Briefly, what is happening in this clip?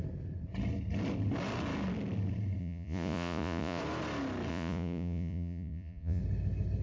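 A 1986 Chevy Suburban's 454 big-block V8 running through 3-inch true dual exhaust with Flowmaster-style mufflers joined by a newly fitted H-pipe. It idles and is revved several times, each rev climbing and falling back to idle.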